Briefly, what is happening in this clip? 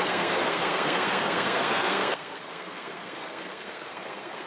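Stream water running steadily, a rushing hiss with no distinct tones.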